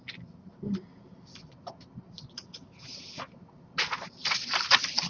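Pages of a book being handled and turned, a dry paper rustle that starts about four seconds in after a few faint clicks and small rustles.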